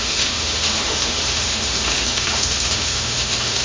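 Sardines frying in oil in a skillet: a steady sizzle with scattered small pops and crackles.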